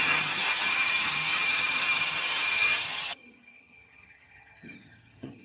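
Loud, steady cutting noise of a power tool with a thin high whine, stopping abruptly about three seconds in; faint quiet after.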